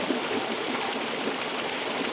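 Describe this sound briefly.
Shallow stream running over rocks.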